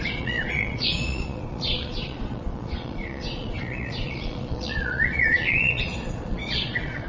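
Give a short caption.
Several songbirds chirping and singing in quick, overlapping short notes and trills.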